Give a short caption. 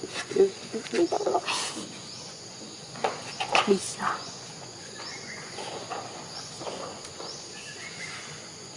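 Constant high insect drone in several steady tones, with scattered short voices and sharp clicks over it.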